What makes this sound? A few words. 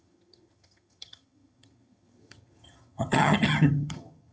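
cough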